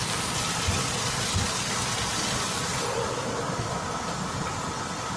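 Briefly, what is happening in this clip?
Tap water running steadily into a bathtub, an even hiss, with a handful of soft knocks in the first two-thirds.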